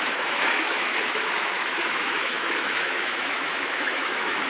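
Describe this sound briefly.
Heavy rain pouring onto a tiled roof.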